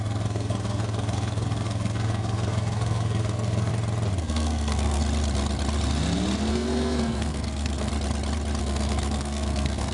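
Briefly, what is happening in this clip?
Dragster engine idling steadily.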